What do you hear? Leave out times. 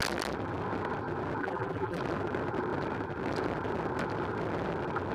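Steady road and movement noise from a bicycle rolling along a city street, with a few brief louder bursts of noise through the ride.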